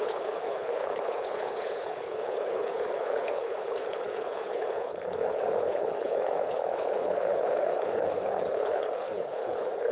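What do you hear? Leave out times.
A large chorus of frogs croaking at once in a spring breeding pond: a steady, dense mass of overlapping calls, with no one call standing apart for long.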